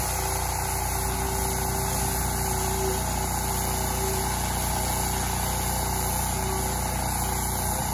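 Pressure washer running steadily, its turbo-tip nozzle on an extension wand spraying water against aluminum siding to strip chipped paint: an even hiss over a steady low hum.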